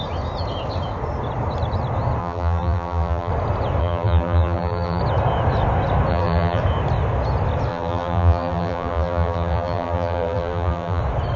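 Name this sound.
jet engine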